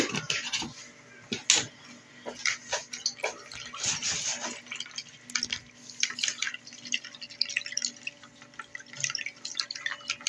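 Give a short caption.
Small green silicone-coated whisk beating mayonnaise into lime juice in a plastic container: rapid, irregular wet clicks and taps of the whisk against the container as the mixture turns creamy.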